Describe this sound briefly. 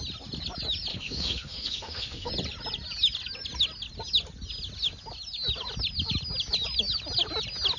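A flock of chickens feeding: many chicks peeping constantly in short high calls, with hens clucking lower in between.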